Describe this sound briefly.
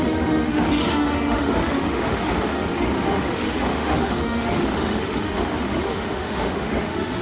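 Red Meitetsu 6000 series electric train pulling in alongside the platform and slowing, its wheels rumbling and clattering over the rails.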